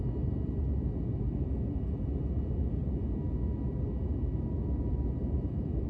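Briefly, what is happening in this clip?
Cabin noise of an Airbus A320neo in flight, heard from a window seat beside the wing: a steady, loud rumble of its CFM LEAP-1A turbofan engines and the airflow, with a thin steady whine above it.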